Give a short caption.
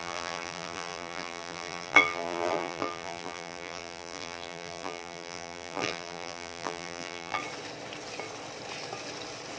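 A spatula stirring thick mango pickle in a metal pot on the heat, knocking against the pot several times with short metallic rings.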